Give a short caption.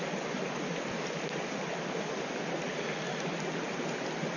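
Steady rush of flowing creek water, with a few sharp clicks and snaps scattered through.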